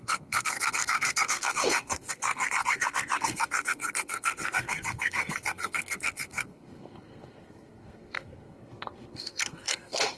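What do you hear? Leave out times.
Hand pepper mill being twisted to grind pepper.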